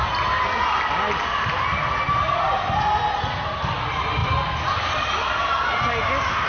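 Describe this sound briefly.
Volleyball being played in a large gym hall: players and spectators calling out over one another, with the ball being hit and bouncing, and short high squeaks now and then.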